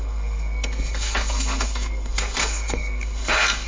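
Plastic set squares being shifted and lined up on paper: a few sharp plastic clicks and short scraping slides, the loudest near the end.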